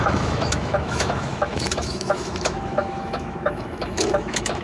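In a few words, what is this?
truck indicator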